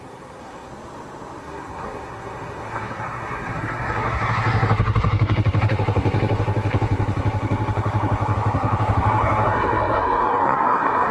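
Kawasaki Ninja 650R's parallel-twin engine through a custom quiet 'stealth' exhaust, riding toward the microphone and passing by. The exhaust note builds for about five seconds to a loud, steady, low pulsing drone that stops about ten seconds in, and a rushing hiss rises near the end.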